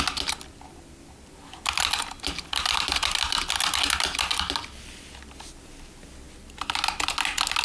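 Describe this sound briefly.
Typing on a Razer Huntsman Tournament Edition with Razer linear optical switches on a bare aluminium plate.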